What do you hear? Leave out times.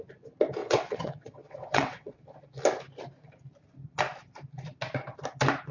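Hands opening a box of hockey card packs: irregular crinkling, rustling and tearing of foil pack wrappers, with light taps, over a faint steady low hum.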